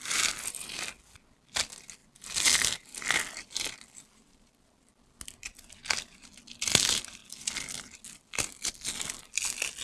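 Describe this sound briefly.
Hands squeezing and crumbling dry, brittle bars of soap and soap cubes into flakes: crisp crunching and crackling that comes in repeated squeezes, with brief lulls between them.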